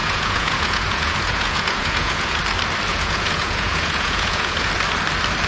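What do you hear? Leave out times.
HO-gauge model trains, an EH200 electric locomotive with tank cars and KiHa 40 railcars, rolling over the track close by: a steady rushing noise of metal wheels on the rails over a low rumble.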